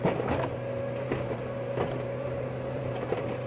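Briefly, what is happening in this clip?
Hydraulic excavator's diesel engine and hydraulic pump running steadily with a constant hum and whine.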